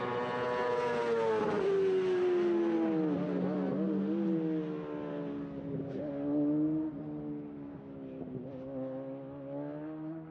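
Yamaha R1 inline-four motorcycle engine in a race car going past at high revs, loudest about one and a half seconds in as its pitch drops. The revs then dip and waver around three and a half and five and a half seconds in as it slows through a corner. It then pulls away again, pitch climbing while it fades into the distance.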